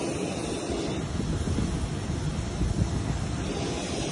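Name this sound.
wind noise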